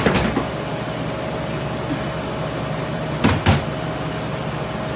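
Kitchen cabinet knocks as a bottle is fetched from a lower wooden cupboard: one sharp knock just after the start with a few smaller clunks after it, and two more knocks about three and a half seconds in. Under them runs the steady hum of the electric countertop grill's fan.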